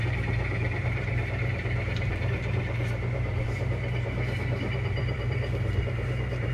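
Sound-equipped model diesel locomotive playing a steady, even diesel engine sound through its small onboard speaker as it switches cars at low speed.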